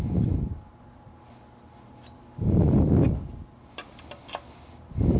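A crescent wrench gripping and bending the mounting ear of a skid plate: three low, rough rubbing sounds, each under a second, and a few light metallic clicks about four seconds in.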